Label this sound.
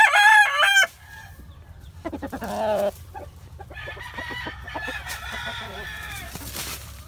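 rooster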